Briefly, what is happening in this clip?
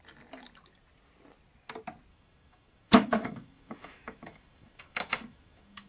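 Plastic clicks and knocks as a toy Miele washing machine's detergent drawer and push-buttons are handled.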